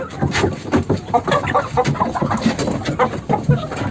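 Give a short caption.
Domestic chickens clucking and calling in their coop, a rooster among them.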